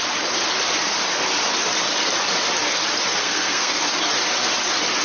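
Steady rush of running water, an even hiss-like noise that holds at one level.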